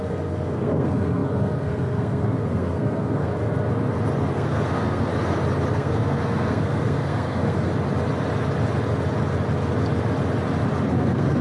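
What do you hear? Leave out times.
Boat engine running with a steady low rumble and hum while under way.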